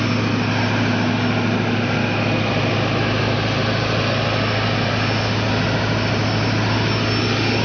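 2002 Chevy Silverado's Duramax 6.6-litre V8 turbodiesel idling with a steady drone, heard with the hood up.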